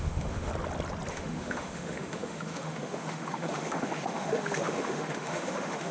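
River water flowing and lapping, a steady wash sprinkled with many small splashy ticks.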